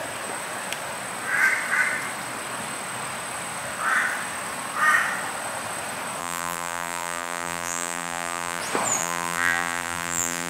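A crow cawing: short harsh caws, a pair about one and a half seconds in, then single ones, about five in all. Under them a faint steady high-pitched whine, and a few quick high chirps near the end.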